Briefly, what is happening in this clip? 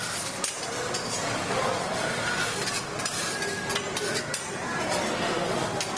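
Metal teppanyaki spatulas scraping and clicking against a steel griddle in quick, irregular strokes, over a steady hiss.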